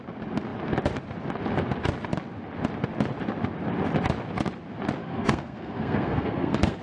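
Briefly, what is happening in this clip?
Aerial fireworks display in full barrage: dozens of sharp shell bursts at irregular, rapid intervals over a continuous rumbling, crackling wash.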